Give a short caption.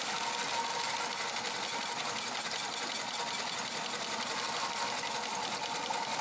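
Third-scale Case steam traction engine running while driving, with a rapid, even chuffing and clatter from its exhaust and motion and a thin steady tone above it. The governor holds the engine's speed as it carries the load.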